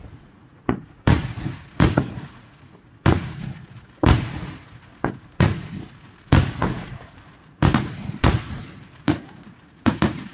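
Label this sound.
fireworks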